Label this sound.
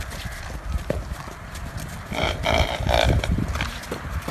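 horse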